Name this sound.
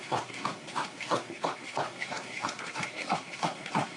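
liquid sloshing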